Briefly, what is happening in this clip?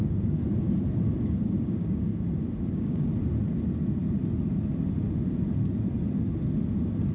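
Steady low rumble inside the cabin of a Boeing 737-900 climbing after takeoff: its CFM56-7B turbofan engines and the rush of air over the fuselage, unchanging throughout.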